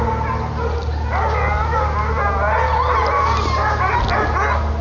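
A pack of deer hounds in full cry on a deer's track, many overlapping baying and howling voices, growing louder from about a second in.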